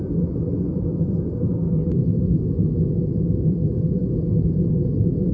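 Steady in-flight cabin noise of an Airbus A320-214, its CFM56-5B engines and the airflow past the fuselage heard as an even low rumble with a steady hum. A faint click about one and a half seconds in.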